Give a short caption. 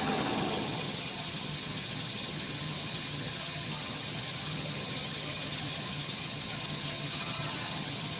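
Aluminium extrusion die blasting machine running.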